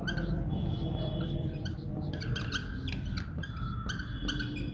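Marker squeaking on a whiteboard in many short strokes as words are written.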